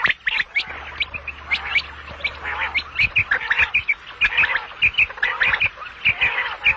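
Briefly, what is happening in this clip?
Quail (batair) calling.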